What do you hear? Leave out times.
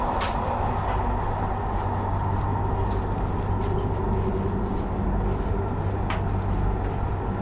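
A Belgian Railways Class 96 (AM96) electric multiple unit running along the track.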